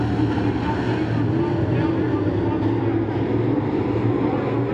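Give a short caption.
Dirt late model race cars' V8 engines running in a pack around a clay oval, their pitch rising and falling through the turns.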